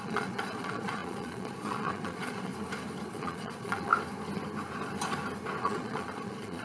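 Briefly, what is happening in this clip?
Wire whisk stirring a thin egg-and-lemon mixture in a stainless steel saucepan.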